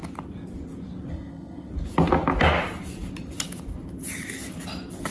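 Handling of a small white cardboard AirPods Pro inner box: a few light clicks, then two sharp knocks a little past two seconds in, then paper rustling and crackling as the documentation envelope is slid out.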